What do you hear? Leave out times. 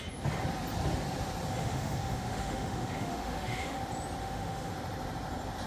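Elevated monorail train running on its concrete guideway.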